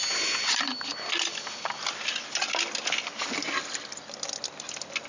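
A Tanaka ECV-4501 chainsaw's open tank emptying into a waste-oil pan: a brief hiss of pouring at the start, then a faint trickle and drips, with scattered light clicks and knocks as the saw is held and tipped.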